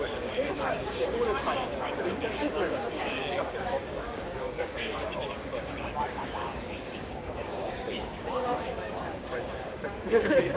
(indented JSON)
{
  "title": "Lunchtime crowds on beautiful day, Angel Ln, London, UK - Lunchtime crowds on a beautiful day",
  "date": "2022-05-17 12:33:00",
  "description": "Many come here to eat lunch beside the river, particularly on such a warm sunny day as this.",
  "latitude": "51.51",
  "longitude": "-0.09",
  "altitude": "18",
  "timezone": "Europe/London"
}